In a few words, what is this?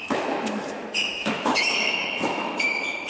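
tennis ball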